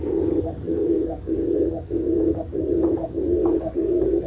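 Oriental turtle dove giving a rapid series of low coos, about two a second and without a break. This is the bowing cooing of a dove's courtship display.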